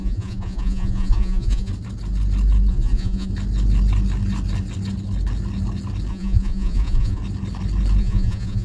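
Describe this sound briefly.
A thin brush stirring thick paint round a plastic palette well, a continuous wet scratchy scraping made of many rapid small strokes, over a steady low hum.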